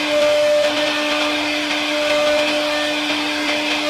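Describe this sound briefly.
CNC router spindle running with a steady whine while its bit carves a relief pattern into a wooden door panel, over the hiss of the cut. A higher tone comes and goes as the cutter moves.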